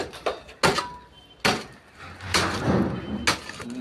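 Short-handled hoe chopping into hard, dry soil: about five sharp strikes at uneven intervals, with a scrape of loose earth between them.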